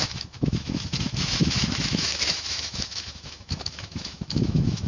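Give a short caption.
Footsteps crunching and rustling through woodland undergrowth of brambles, dead bracken and leaf litter, in an uneven walking rhythm, with spaniels pushing through the vegetation.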